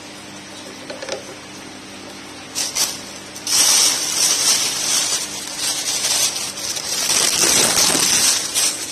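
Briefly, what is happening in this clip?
Parts of a KDK YU50X wall fan being handled and fitted onto the motor shaft: uneven bursts of rustling and scraping with a few sharp clicks and knocks.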